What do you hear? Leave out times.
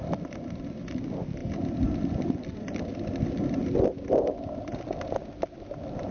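Muffled underwater noise picked up by a submerged camera, a dense low rumble with irregular crackling clicks and knocks that drops off suddenly a few times.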